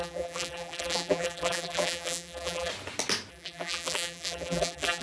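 Cardboard printer packaging being handled and pulled apart: irregular rustling, scraping and knocks, the sharpest about two seconds in.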